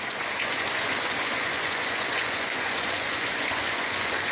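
Steady rain falling on grass and leaves, with scattered sharper taps of single drops.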